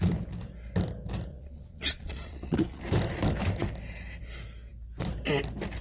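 Irregular thunks and knocks of a plastic guinea pig hideout and cage being bumped and shifted by hand, about eight or nine separate knocks with the sharpest one near the end.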